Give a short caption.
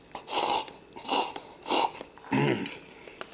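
A person slurping instant cup noodles and chewing.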